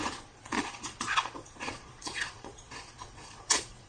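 Doritos tortilla chip being bitten and chewed, a run of faint short crunches over the first three seconds and one sharper crunch near the end.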